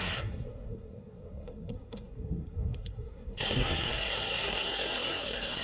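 Power driver run in two long trigger pulls, stopping abruptly under half a second in and starting again about three and a half seconds in, with a few sharp clicks in the pause between. This is typical of a fastener being driven into timber.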